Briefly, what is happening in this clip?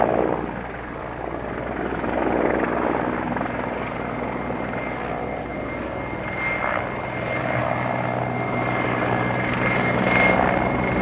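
Mi-24P attack helicopter flying past.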